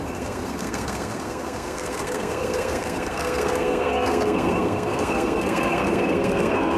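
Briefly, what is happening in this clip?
Airbus A300-600ST Beluga's two General Electric CF6 turbofans at takeoff thrust as it lifts off and climbs.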